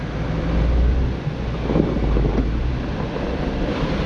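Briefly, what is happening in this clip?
Wind buffeting the microphone of a hood-mounted camera on a 4x4 driving a gravel forest road, over the low rumble of the engine and tyres.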